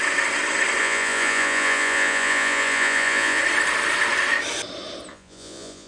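Wood lathe spinning a mahogany finial while a small turning tool cuts it, a steady scraping hiss of the cut. The cutting stops abruptly about five seconds in, leaving only faint handling sounds.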